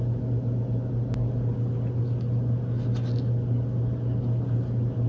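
Steady low hum of a running fan or appliance in the room, with a few faint clicks about one and three seconds in as the stitched leather sheath is handled.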